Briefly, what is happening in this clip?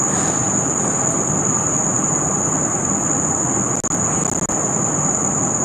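Crickets chirping in a continuous high-pitched trill over a low background hiss.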